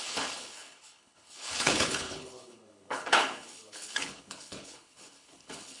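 Clatter of bread being taken from a wood-fired oven: knocks and scrapes as a long-handled peel goes in and out of the oven mouth and loaves are set down, with one sharp knock about three seconds in.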